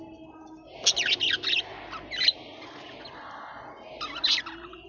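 Budgerigars chirping and squawking, with two loud bursts of rapid, shrill calls: one about half a second in lasting over a second, and a shorter one about four seconds in.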